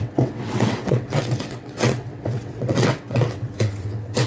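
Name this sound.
plastic wrap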